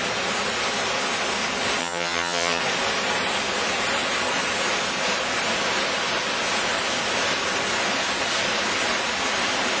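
Stormwater runoff from a short, hard rain rushing steadily through a concrete channel and churning as turbulent white water into a rocky ravine.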